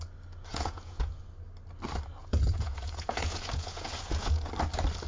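A 2022-23 Upper Deck Ice hockey card box being handled and opened: cardboard and wrapping rustling and tearing, with a sharp click about two and a half seconds in and busier rustling after it.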